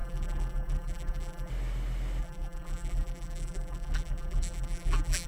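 Steady low electrical hum, with a few faint clicks and taps from about three and a half seconds in as a battery pack is handled in its plastic desktop charger cradle.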